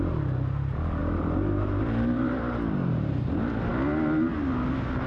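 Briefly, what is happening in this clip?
Motocross bikes racing, several engines overlapping, each revving up and dropping back again and again.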